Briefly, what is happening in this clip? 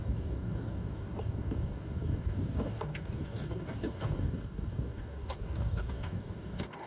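Forklift lowering a Tesla Model 3 battery pack away from the car body.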